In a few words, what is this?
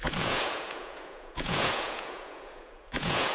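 pistol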